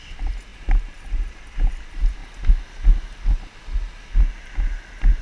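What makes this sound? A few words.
footsteps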